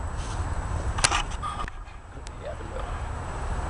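Steady low background rumble with a single sharp click a little over a second in; the rumble drops in level about two seconds in.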